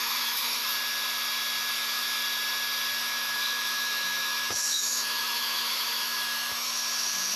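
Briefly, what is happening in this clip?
Hair dryer running steadily, an even blowing rush with a constant low hum and a thin high whine.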